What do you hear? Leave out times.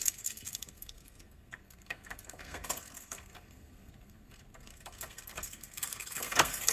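A large bunch of metal keys jangling and clinking as a key is worked into a door lock.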